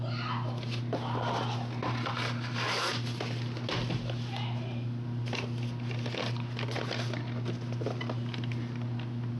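VHS tape sleeves and cases being handled as one tape is pulled from a row: irregular cardboard-and-plastic rustling and clicking, with a sharp knock about three and a half seconds in. A steady low hum runs underneath.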